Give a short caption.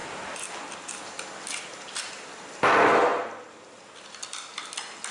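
Long knife cutting and scraping along a large tuna's backbone on a wooden board: scattered clicks and knocks.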